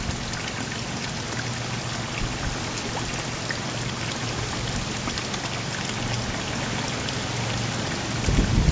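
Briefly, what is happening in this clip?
Steady trickling and splashing of pond water as koi and goldfish feed at the surface.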